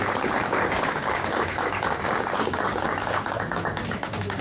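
Audience applauding, many hands clapping densely. The applause thins out and fades near the end.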